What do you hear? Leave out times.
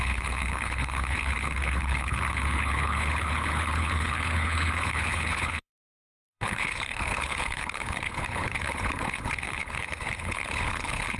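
Quad bike engine running at riding speed, heard from the bike itself.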